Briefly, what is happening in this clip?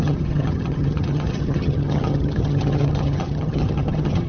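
Mitsubishi Pajero Mini driving on a gravel road, heard from inside the cabin: a steady low engine and road drone with faint scattered clicks of gravel under the tyres.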